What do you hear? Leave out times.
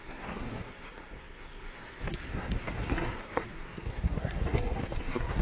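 Downhill mountain bike ridden fast over rough ground: wind on the microphone, and the bike rattling with frequent knocks and bangs.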